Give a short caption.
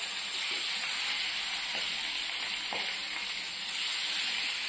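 Turmeric-and-salt-rubbed fish pieces sizzling in hot oil in a steel kadai, a steady loud frying hiss with a few faint taps.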